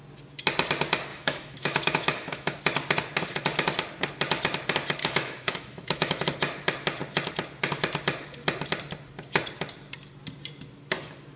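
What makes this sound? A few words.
spatulas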